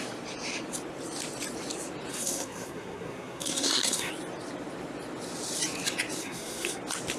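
A trading card is slid into a thin clear plastic penny sleeve, giving a short crinkly plastic rustle about three and a half seconds in. Around it are soft handling rustles of cards and plastic and a few light clicks near the end.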